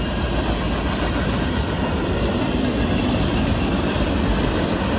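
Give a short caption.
Freight cars of a BNSF manifest train rolling past over a grade crossing: a steady, loud rumble and clatter of steel wheels on rail as tank cars and covered hoppers go by.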